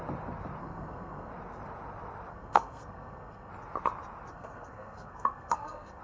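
Pickleball paddles striking a plastic ball in a rally: one sharp pop about two and a half seconds in, the loudest, then a quick pair of pops just after four seconds and two more near the end.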